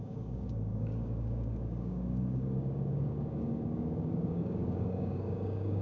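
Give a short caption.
A car driving, heard from inside its cabin: a steady engine hum over road noise, the engine note shifting a little in pitch as speed changes.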